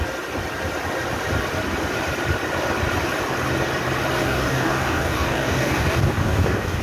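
Small open motorboat under way: its engine hums steadily while water rushes along the hull and wind blows past.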